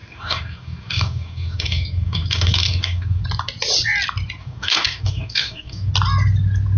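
Scattered short clicks and crackles at irregular intervals, one sharper than the rest about four and a half seconds in, over a low steady rumble.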